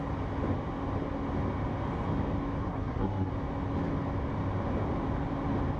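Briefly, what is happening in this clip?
Running noise heard inside a JR East E233-series electric commuter train travelling at speed: a steady rumble of wheels on rail with a constant hum over it.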